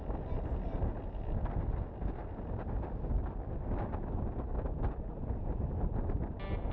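Wind buffeting the microphone of a camera mounted on the front of a moving velomobile, heard as a steady low rumble. A few steady pitched tones come in about six and a half seconds in.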